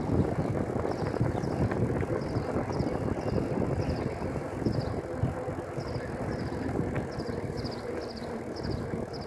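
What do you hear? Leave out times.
Bicycle riding along a tarmac cycle path: steady tyre and wind noise with small bumps and knocks from the ride.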